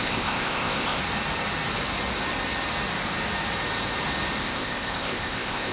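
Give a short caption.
A steady, even hiss with a faint high-pitched hum running under it, unchanging throughout.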